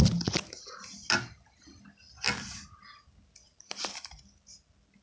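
A handful of sharp clicks and knocks, five or so spread over about four seconds, the loudest about a third of half a second in.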